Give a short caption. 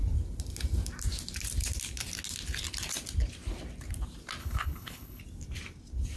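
Batteries being fitted into a plastic bed remote control: scattered plastic clicks and handling noise from the remote's battery compartment.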